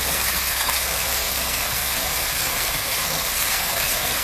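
Water running steadily down a small rock waterfall into a pool, a continuous even splashing hiss.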